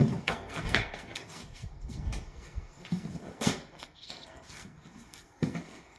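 Footsteps on a staircase: a string of uneven thuds and knocks as someone walks the steps.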